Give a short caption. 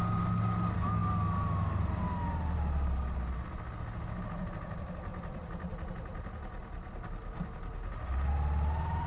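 Kawasaki Ninja 250 parallel-twin motorcycle engine under way, its pitch rising and falling with the throttle.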